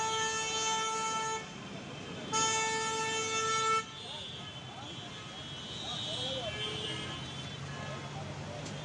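A vehicle horn held in two long, steady blasts: the first ends about one and a half seconds in, the second lasts about a second and a half, over a street's traffic noise.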